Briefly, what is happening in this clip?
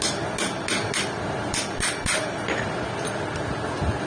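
Sharp metallic clicks and taps, about fifteen in irregular quick succession, some ringing briefly, from pliers and the steel parts of a JVT clutch shoe assembly for a Honda Click 125i being worked to seat its small retaining circlips.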